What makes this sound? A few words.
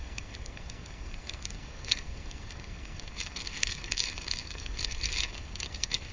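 wrapper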